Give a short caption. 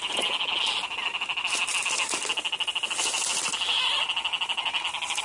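A dense chorus of frogs calling after heavy rain.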